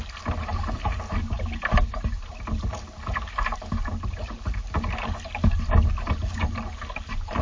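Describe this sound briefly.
Kayak moving across choppy water: water lapping and splashing against the hull, under a steady rumble of wind buffeting the microphone.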